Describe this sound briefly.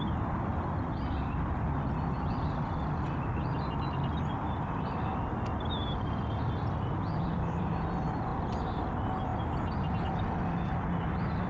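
Steady low rumble and hiss of outdoor background noise, with small birds chirping high over it again and again.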